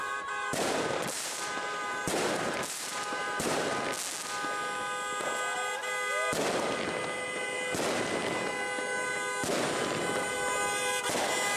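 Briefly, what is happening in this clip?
Fireworks going off in a string of irregular loud bangs.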